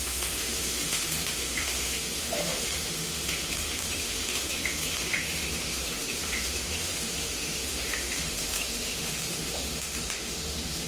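Chopped green chillies sizzling in hot oil in a non-stick kadai: a steady hiss with many small crackles, stirred with a wooden spatula.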